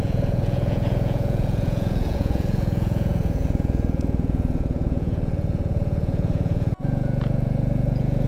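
Motorcycle engine running steadily under way, with a constant low drone and road noise. The sound breaks off for an instant about seven seconds in, then picks up again.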